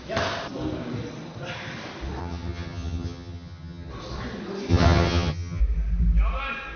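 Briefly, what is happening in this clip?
Full-contact sparring: gloved punches and kicks landing with irregular thuds and slaps, echoing in a large hall.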